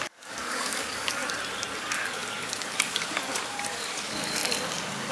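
Wet squishing and small clicks of hands spreading thick masala paste over a large sea bass's skin and into its belly cavity, over steady background noise. The sound drops out for a moment just under half a second in.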